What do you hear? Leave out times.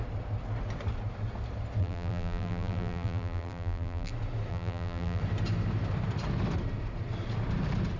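1952 Ford F1's flathead V8 running steadily at low speed while the truck is backed in, heard from inside the cab, its note swelling a little a few times.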